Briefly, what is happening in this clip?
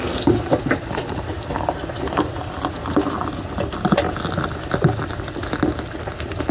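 Raindrops pattering in light rain, scattered irregular drips, with a few louder drops standing out.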